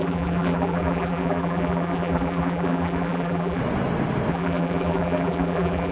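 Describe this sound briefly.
A moving bus heard from inside the cab at the front, its engine and road noise making a steady, loud drone without a break.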